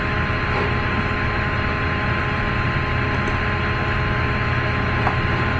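Steady background hiss with a constant electrical hum and a thin, high steady tone: the recording's noise floor, with no other sound.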